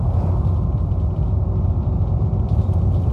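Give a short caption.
Onboard sound of a Scania K230UB bus under way: the Scania DC09 9-litre engine gives a steady low rumble, and the ZF Ecomat 5-speed automatic gearbox whines in several slow rises in pitch, one after another. Light rattles and creaks come from the interior fittings.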